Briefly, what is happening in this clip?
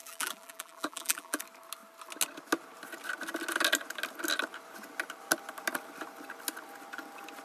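White plastic drain pipes and slip-joint fittings being handled under a sink: rubbing, scraping and clicking as the pieces are worked apart and pushed together.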